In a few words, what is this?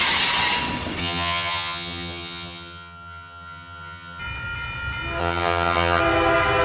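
train horn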